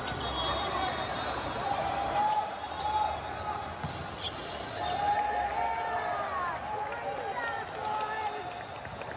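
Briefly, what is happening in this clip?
Indoor volleyball rally in a large hall.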